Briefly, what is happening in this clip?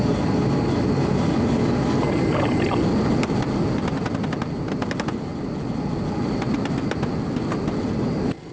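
Steady roar of a diesel-fired torpedo heater.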